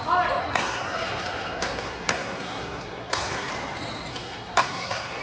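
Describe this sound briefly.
Badminton rackets striking a shuttlecock in doubles rallies.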